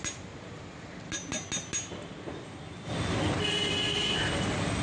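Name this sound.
metal utensils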